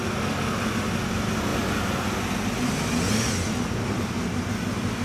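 Motorcycle engines idling steadily, with the hiss of a vehicle passing on the road about two and a half seconds in.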